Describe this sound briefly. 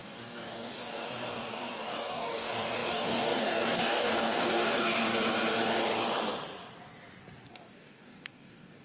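GAUI 500X quadcopter's electric motors and propellers buzzing in flight with a steady high whine.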